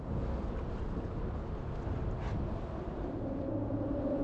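Wind rumbling on the microphone over choppy water, with a steady low hum coming in about three and a half seconds in.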